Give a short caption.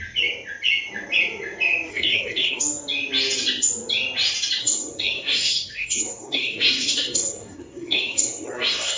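Small birds chirping and twittering in quick, overlapping high calls that go on without a break.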